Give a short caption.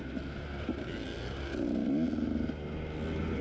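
Husqvarna TE300i two-stroke enduro motorcycle ridden hard off-road, its engine revving up and down without a break, the pitch climbing and dropping again and again with the throttle.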